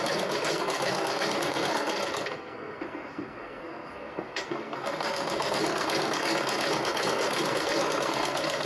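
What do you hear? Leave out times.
Sewing machine stitching fabric in three runs of rapid, even needle strokes, with short pauses between them.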